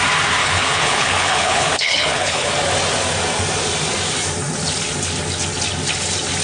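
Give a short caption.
Kitchen tap running into a stainless steel sink while dishes are washed by hand, with frequent short clatters of metal bowls and utensils knocking together.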